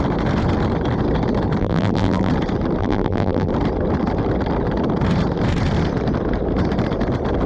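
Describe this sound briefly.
Steady, loud rush of wind buffeting an action camera's microphone on a moving road bike, with many small clicks running through it.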